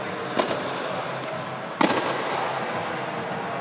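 Tennis ball struck during a rally: two sharp knocks about a second and a half apart, the second louder, each ringing briefly in the large indoor court, over a steady background hiss.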